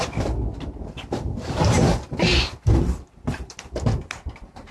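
Cats eating wet canned food from a plate: soft chewing and licking with small knocks against the plate, and a couple of brief louder noises around two seconds in.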